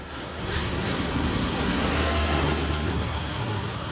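A motor vehicle's engine running close by with road noise, growing louder over the first couple of seconds and staying loud.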